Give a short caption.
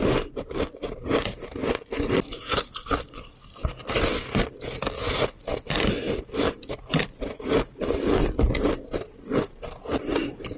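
Soft shaved ice being bitten and chewed: a dense, irregular run of crunches as mouthfuls are bitten off the block and chewed.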